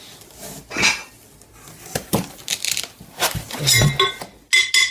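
Aluminium extrusion beams and flat aluminium frame plates of a CNC engraving machine clinking and knocking against each other as they are handled. Several sharp metallic clinks ring briefly, the last two coming close together near the end.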